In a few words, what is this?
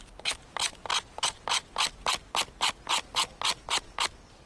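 knife scraping wood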